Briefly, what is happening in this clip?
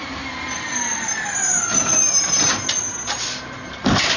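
Automated side-loader garbage trucks at work. A diesel engine runs steadily while the hydraulic arm lifts wheeled carts and dumps them into the hopper, with repeated sharp bangs of carts and trash hitting metal and rising and falling hydraulic whines.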